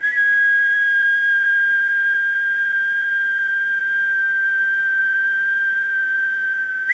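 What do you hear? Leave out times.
A person whistling: three quick short whistles.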